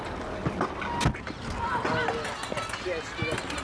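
Stunt scooter landing on concrete: two sharp impacts about a second in, the second the louder, then the wheels rolling on the concrete.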